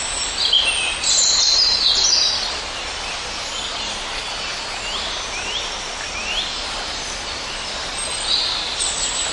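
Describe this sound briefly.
A forest stream running over rocks, a steady wash of water, with many birds calling and chirping over it in short, scattered phrases.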